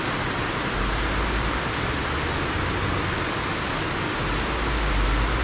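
Water pouring down a concrete dam spillway: a steady, even rush of falling water.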